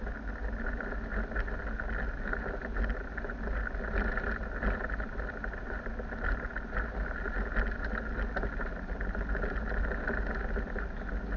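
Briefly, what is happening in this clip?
Cabin noise of a replacement bus driving at night: a steady deep rumble of engine and road with a constant hum.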